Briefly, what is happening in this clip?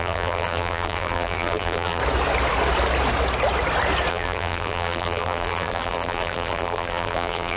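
Steady rushing of a river's flowing water, an even wash of sound that does not change.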